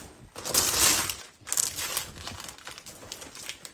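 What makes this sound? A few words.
wrapping paper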